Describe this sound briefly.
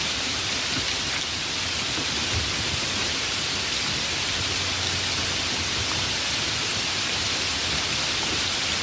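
Light rain falling steadily, an even hiss of rainfall.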